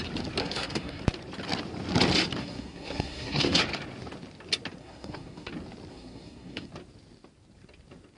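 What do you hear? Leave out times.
Slack sails and rigging of a becalmed sailboat slatting and rattling as the boat rolls.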